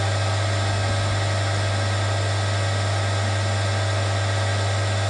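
Steady low electrical hum with a faint hiss behind it.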